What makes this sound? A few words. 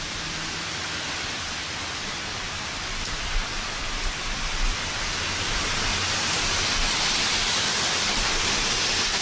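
rain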